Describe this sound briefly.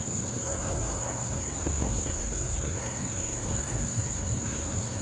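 Insects in vegetation making a steady high-pitched drone.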